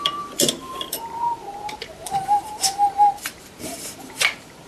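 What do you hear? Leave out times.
Scattered sharp clicks and metallic knocks of tools and parts being handled at a metal lathe.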